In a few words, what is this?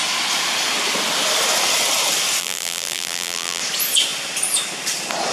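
animal calls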